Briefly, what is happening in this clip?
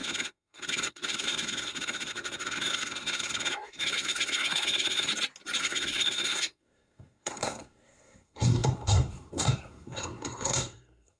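Hand file working a metal shaft clamped in a bench vise: long runs of steady filing strokes with short pauses between them, as the bevelled octagonal shaft is filed down to round.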